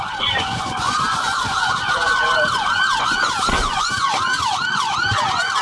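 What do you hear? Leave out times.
Police patrol-vehicle sirens.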